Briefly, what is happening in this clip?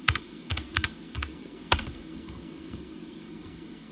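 Typing on a computer keyboard.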